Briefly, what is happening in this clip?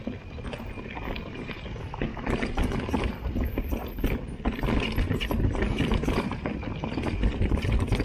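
Mountain bike clattering and rattling over a rough trail on a descent: many irregular knocks and clicks over a steady low rumble.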